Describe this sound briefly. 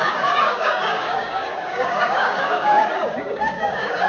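Laugh track of a studio audience: many people chuckling and laughing together, swelling and easing off in waves.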